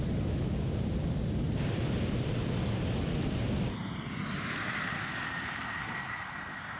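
Rushing wind and tyre noise from electric SUVs racing at about 125 mph, with no engine note. The sound changes abruptly twice, about two and four seconds in, and later a faint steady whine sits over the rush.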